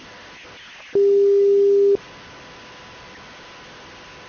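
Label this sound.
ringback tone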